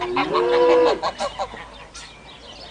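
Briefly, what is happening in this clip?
A flock of domestic geese honking and calling back and forth. The calls come in scattered bursts.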